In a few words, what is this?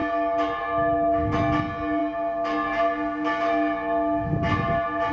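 church bell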